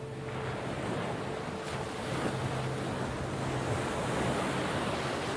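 Ocean surf: breaking waves that swell over the first few seconds and ease off near the end, with faint steady low tones underneath.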